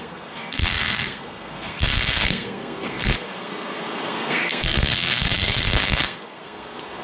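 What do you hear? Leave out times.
MIG welder plug-welding old light holes shut in a steel flatbed side, with crackling arc noise in a series of short bursts separated by brief pauses.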